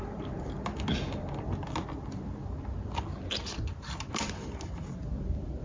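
Small plastic LEGO pieces clicking and tapping as they are handled and pressed onto the model: a handful of scattered light clicks, the sharpest a little past the middle.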